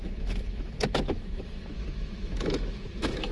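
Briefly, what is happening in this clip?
Plastic interior trim panel of a 2020 Toyota Camry being pulled loose by hand.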